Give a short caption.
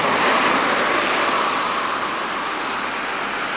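Cars passing on a slushy, wet road: tyre hiss swelling and fading several times.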